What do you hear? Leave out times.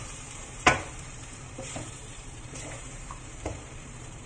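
Cabbage, potatoes and minced meat sizzling in a wok while a wooden spatula stirs them, scraping and knocking against the pan.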